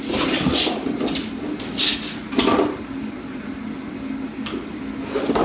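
A Chow Chow puppy moving about and nosing a treat on the floor: a few short scuffs and knocks, over a steady low hum.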